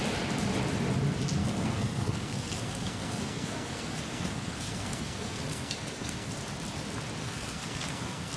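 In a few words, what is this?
rain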